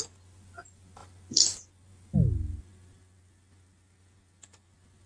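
Scattered faint clicks and taps of a computer mouse and keyboard, with a short low man's hum falling in pitch about two seconds in.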